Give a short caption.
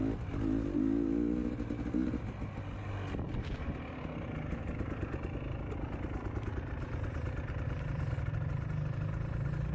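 Trail motorcycle engine running under load, its pitch rising and falling with the throttle.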